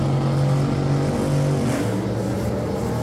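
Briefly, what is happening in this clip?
Two Top Fuel dragsters' supercharged nitromethane V8s running at the starting line.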